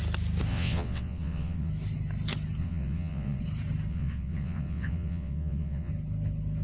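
A low, steady rumble with a few faint, scattered clicks.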